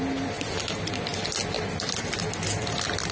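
Scattered light clicks and crinkling of plastic packaging over faint steady background hum.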